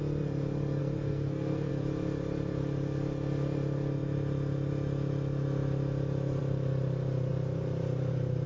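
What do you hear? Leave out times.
Sport motorcycle's engine running steadily while riding along, its pitch dipping and rising gently a few times with the throttle.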